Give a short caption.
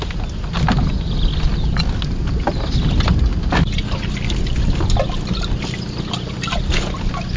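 Lake water sloshing and trickling as a clay pot is dipped in and filled by hand, in a few swishing spells with small clicks and knocks of handling between them.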